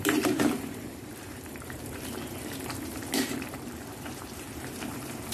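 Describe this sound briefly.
A pot of soup boiling on a gas stove, bubbling steadily, with a few short clinks and knocks of a metal ladle against the stainless steel pot.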